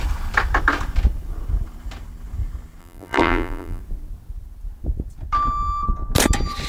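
Forklift working a jet ski off a lorry bed: a low running rumble with knocks and clatter, one loud clank about three seconds in, then the forklift's warning beeper starting near the end with another sharp knock.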